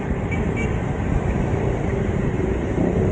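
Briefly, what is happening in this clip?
Steady wind rush and rumble on the microphone of a rider cycling along a road.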